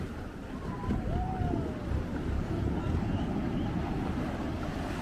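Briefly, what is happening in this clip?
Small waves washing up onto a sandy shore, with wind rumbling on the microphone.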